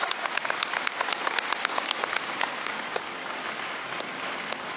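Auditorium audience applauding: dense clapping that thins out after about three seconds.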